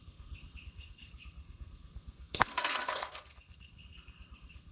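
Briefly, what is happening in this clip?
Two slingshot hits on empty drink cans.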